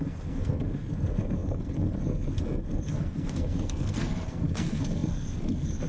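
Wind buffeting the microphone aboard a sailboat under way, a steady low rumble with scattered knocks and clicks. A brief high squeak comes about four seconds in.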